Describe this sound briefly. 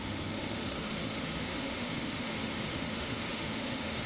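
Toyota Tank's 1.0-litre three-cylinder engine idling steadily with the air conditioning on while the system is charged with R134a refrigerant.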